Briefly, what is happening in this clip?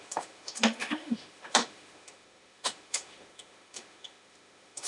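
Irregular small clicks and crackles of a plastic bottle, drinking straws and balloons being handled, as the straws are worked into the blu-tack-sealed neck of the bottle.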